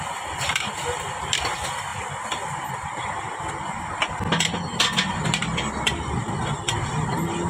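Metal spatula scraping and clattering against a steel wok as meat and red curry paste are stir-fried, over steady sizzling. The spatula strikes are sparse at first and come thick and fast from about halfway through.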